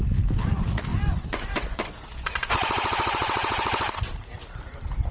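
Airsoft rifle firing one full-auto burst of about a second and a half, a rapid even rattle of shots, about two and a half seconds in. Before it come a few single sharp cracks over rumbling handling and wind noise on the microphone.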